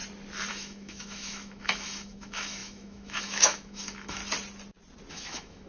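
Chart paper and cardboard rustling and scraping in a run of irregular strokes as hands handle and turn a layered paper cell wheel, the loudest stroke a little before three and a half seconds in.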